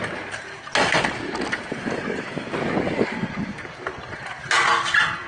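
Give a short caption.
Stunt scooter wheels rolling over skatepark concrete.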